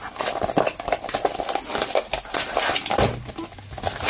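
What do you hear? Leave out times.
Hands handling a handmade traveler's notebook: paper and cover crinkling and rustling.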